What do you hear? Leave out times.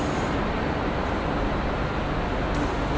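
Steady low rumble of a vehicle running.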